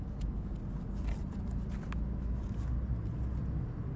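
A glossy paper catalogue and packaging being handled, giving a few short sharp rustles and crackles, over a steady low rumble.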